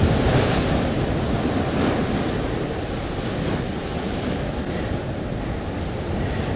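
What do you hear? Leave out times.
Heavy storm surf breaking and washing around rocks, a continuous rushing roar that swells as each wave comes in, with strong wind buffeting the microphone.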